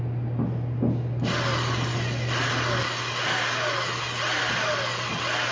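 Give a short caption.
Handheld power drill boring small pilot holes through an MDF drawer front.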